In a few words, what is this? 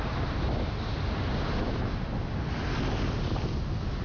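wind and surf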